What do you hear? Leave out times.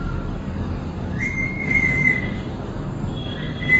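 Three clear whistled notes, high and pure.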